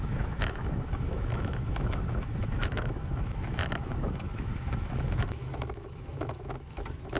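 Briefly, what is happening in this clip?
Wind rushing over the microphone of a bike-mounted action camera while riding a road bike, with tyre and road noise and scattered clicks and knocks from bumps.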